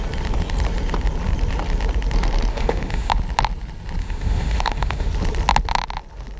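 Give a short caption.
Wind rumbling on the microphone of a camera riding along on a cyclocross bike as it rolls over bumpy grass and dirt.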